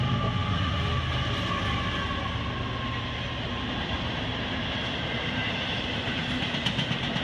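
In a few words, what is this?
freight train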